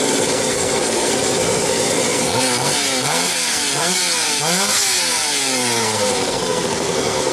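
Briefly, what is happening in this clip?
Homelite 330 two-stroke chainsaw engine running on the bench while its carburetor is being adjusted with a screwdriver.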